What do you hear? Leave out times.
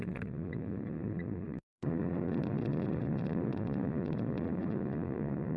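Car driving at motorway speed: steady tyre and engine noise.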